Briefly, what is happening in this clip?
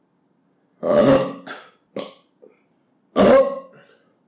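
A man belching again and again: about thirty short burps in quick succession, a few of them longer and louder, each cut off sharply into silence.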